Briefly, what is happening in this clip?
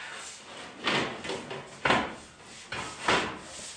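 Black steel stovepipe scraping and rubbing as the elbow is twisted and pushed into its joint at the wall.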